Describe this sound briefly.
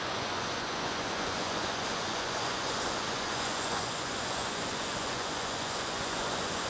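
Steady rushing of airflow over a Mobius action camera mounted on a radio-controlled glider in flight. A faint high whine comes and goes several times.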